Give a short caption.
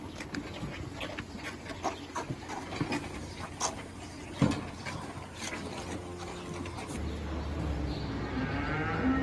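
Calves mooing.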